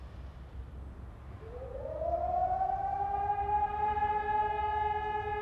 Köln, Maastrichter Str., backyard balcony - sirens testing
sirens testing in Köln, third phase, clear signal
(PCM D50, Primo EM172)